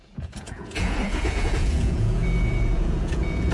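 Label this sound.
car engine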